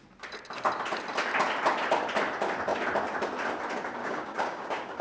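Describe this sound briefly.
A group of people clapping.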